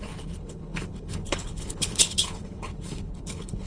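Flat metal spatula scraping and tapping on a stainless-steel plate as it presses and smooths a stiff, sticky mixture: a run of irregular short scrapes and light clicks.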